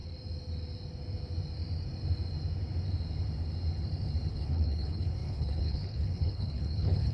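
A steady low rumble that comes in just before and slowly grows louder, over a constant high-pitched hum.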